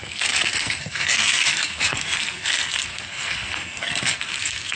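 Dry leaf litter and twigs crunching and rustling underfoot and against the body while walking through brush, loudest about one and a half seconds in.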